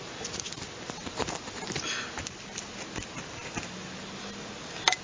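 Scattered small clicks and rustles of handling in a sandy crawlspace, ending in a few sharp clicks as the bottle jack's metal handle is taken up to work the release valve.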